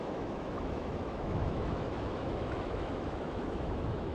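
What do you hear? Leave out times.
River current rushing steadily, an even wash of flowing water.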